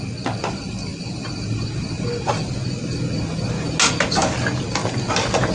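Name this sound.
spoon stirring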